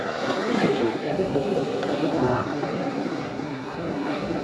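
Surf breaking and washing up the beach, a steady rushing noise.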